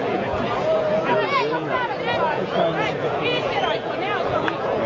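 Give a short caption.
A crowd of spectators talking at once, many voices overlapping in continuous chatter.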